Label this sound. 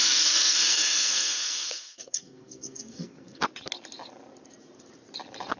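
electric drill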